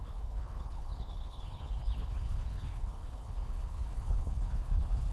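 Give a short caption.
Outdoor wind rumble buffeting the microphone.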